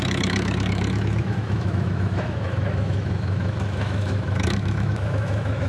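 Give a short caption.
Forklift engine running steadily while it handles a hot-forged flange ring.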